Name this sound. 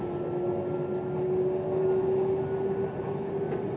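electric train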